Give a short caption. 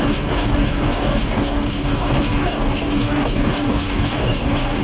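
Fendt 310 Vario tractor's four-cylinder diesel running steadily under load, heard from inside the cab while it pulls a square baler along a hay windrow.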